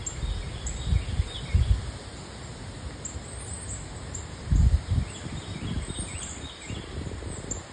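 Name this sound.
bird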